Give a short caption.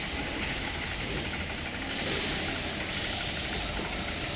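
Automated packaging-line machinery running.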